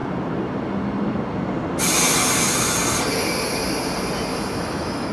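Electric multiple-unit train standing at the platform, humming steadily; about two seconds in a sudden hiss of released compressed air starts, loudest for about a second and then tailing off.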